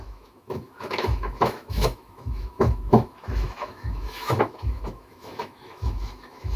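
Irregular soft knocks, thuds and rustles of fabric and packed items being pressed and shifted into a cardboard box during packing.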